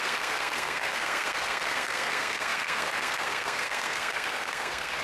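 Studio audience applauding steadily, the clapping easing off slightly near the end.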